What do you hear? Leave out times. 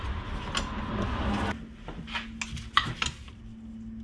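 Metal clicks and clinks of a wrench being fitted to and worked on the 10 mm nuts of a 1st-gen Cummins vacuum pump, as hands handle the pump.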